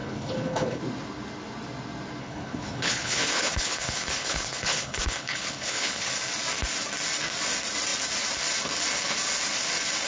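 Flux-core arc welding with self-shielded 1.0 mm E71T-GS wire on a Redbo MIG-120: the arc strikes about two and a half seconds in, with several sharp pops over the next few seconds, then a steady crackling hiss that stops suddenly near the end.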